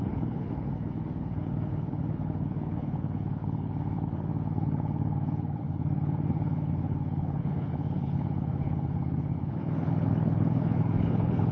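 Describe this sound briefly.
A 2013 Triumph America cruiser's 865cc parallel-twin engine running steadily while riding.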